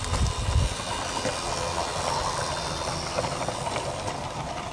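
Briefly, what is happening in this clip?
Model goods wagons on a 32 mm gauge garden railway rolling slowly past, making faint irregular clicks of small metal wheels over rail joints.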